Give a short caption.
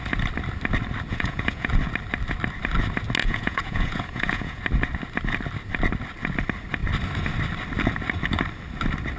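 Footsteps crunching on a gravel path at a walking pace, with strong gusty wind buffeting the microphone.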